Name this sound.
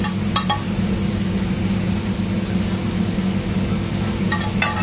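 spoon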